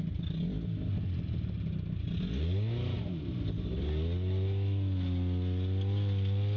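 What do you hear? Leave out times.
Buran snowmobile's two-stroke engine running under load as it tows a heavily laden sled over rough broken ice. The revs rise and fall.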